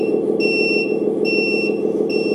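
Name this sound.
RC truck sound module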